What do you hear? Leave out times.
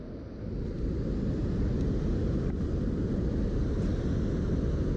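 Steady rushing of river water pouring over a low weir.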